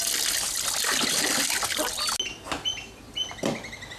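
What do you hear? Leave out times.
Water pouring and splashing as a scored parrotfish is rinsed by hand over a metal bowl.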